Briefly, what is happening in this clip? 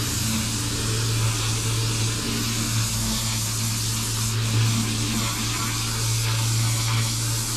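Pressure washer running, its lance jet hissing steadily as it sprays paving slabs clean, over a constant low motor hum.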